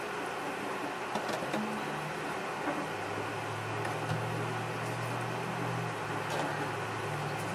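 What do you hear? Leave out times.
Steady background hum.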